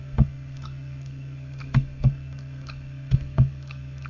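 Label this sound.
computer mouse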